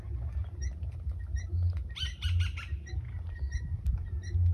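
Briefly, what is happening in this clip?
Fowl calling.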